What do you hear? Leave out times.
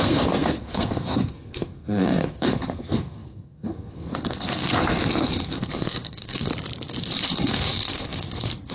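Plastic packaging crinkling and a cardboard box being handled as a model airliner is unpacked.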